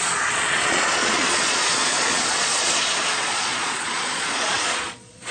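Henry Xtra HVX 200-11 bagged cylinder vacuum cleaner running at its single speed with the crevice tool on the hose, drawing air along a carpet edge: a loud steady rushing hiss with a faint hum under it, dropping out briefly about five seconds in.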